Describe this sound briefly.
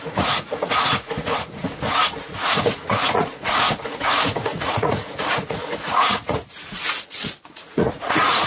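Western metal hand plane jointing the edge of a board.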